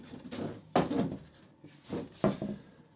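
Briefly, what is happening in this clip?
Wooden knocks and bumps as a pallet-wood board panel is handled and pressed against a small wooden cabinet to try it for fit: about five sharp knocks.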